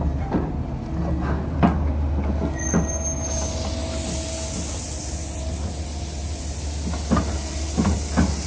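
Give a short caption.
A Kobelco hydraulic excavator's diesel engine runs steadily, with clanks and knocks from the bucket and tracks.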